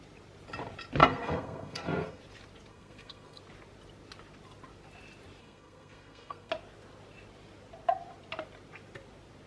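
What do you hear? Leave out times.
Kitchen dishes and utensils clinking and knocking now and then as food is handled.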